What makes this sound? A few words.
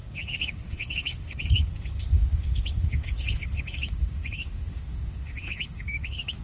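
duckling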